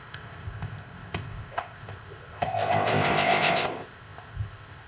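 Electric sewing machine stitching through a wig in one short run of about a second and a half, starting about halfway through and stopping abruptly, after a few light clicks.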